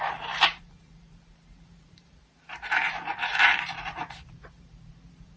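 A scratch pen scraping across a black rainbow scratch-art card, drawing lines into the coating: two short bouts of dry scratching, the second longer, with a pause between.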